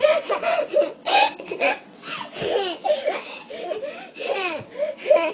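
A young boy laughing in a quick run of short, high-pitched giggles that stops about a second before the end.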